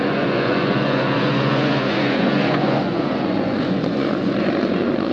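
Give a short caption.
Several speedway motorcycles racing, their single-cylinder engines running hard in a continuous drone whose pitch keeps shifting as the bikes go round the track.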